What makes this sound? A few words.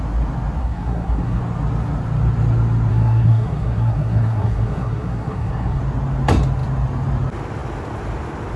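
washing machine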